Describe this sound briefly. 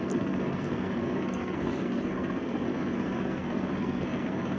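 Steady background hum and hiss with a low, even tone, like a fan or motor running.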